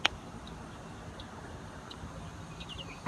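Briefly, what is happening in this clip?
Mostly quiet.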